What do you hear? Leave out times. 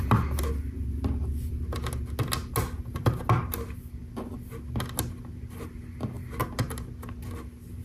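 Small plastic LEGO 1x1 round tiles clicking and tapping as they are picked up and pressed onto the studs of a building plate, in irregular sharp clicks.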